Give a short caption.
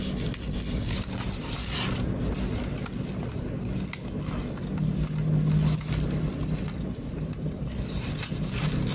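A sheet of origami paper rustling and crinkling as fingers fold and crease it.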